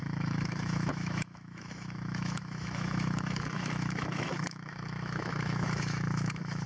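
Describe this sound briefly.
Quad (ATV) engine running at a steady pitch while towing sleds through snow, under a constant rushing noise.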